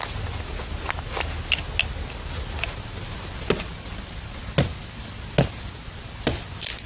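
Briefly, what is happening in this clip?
Hatchet chopping wood on a log: sharp, separate strikes at an uneven pace.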